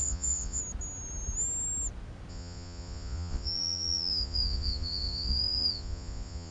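Two high, thin hazel grouse whistles, each about two seconds long. The first is higher and steps downward. The second is lower and breaks into a warbling trill near its end.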